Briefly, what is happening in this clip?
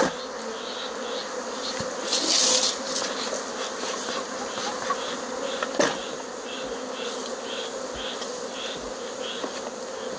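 Honeybees buzzing steadily in a dense cloud around an opened hive as the frames are brushed off.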